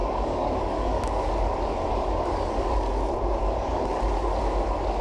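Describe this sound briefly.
Steady low rushing noise that starts suddenly and holds even throughout, with no distinct events in it.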